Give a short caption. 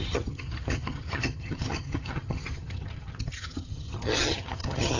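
Close-miked eating: wet chewing and slurping of instant cup ramen noodles.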